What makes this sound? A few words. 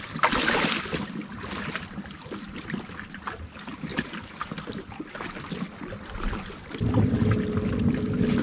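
lapping water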